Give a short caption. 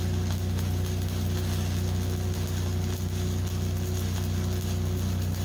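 Stick (SMAW) welding arc burning continuously on steel, a steady crackle and hiss over the constant low drone of the welding machine.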